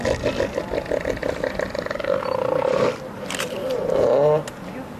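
Southern elephant seals calling: a long, rapidly pulsing call lasting about three seconds, then a shorter, louder call about four seconds in.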